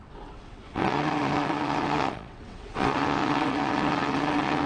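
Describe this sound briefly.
Catamaran's propulsion under YANMAR joystick control, running in three bursts of a steady whine over a wide hiss, each starting and stopping sharply.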